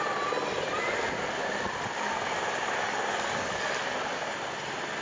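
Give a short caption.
Aerospatiale AS355N Twin Ecureuil twin-turbine helicopter flying overhead: steady engine and rotor noise with a fast, even rotor beat, holding level throughout.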